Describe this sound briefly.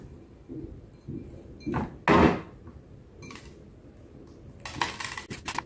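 Crockery handled on a table: a ceramic plate and bowl set down and shifted, giving a string of knocks and clatters.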